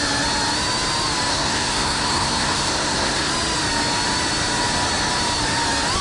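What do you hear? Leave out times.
Tiny whoop FPV quadcopter's motors and propellers whining loudly, heard close up from on board.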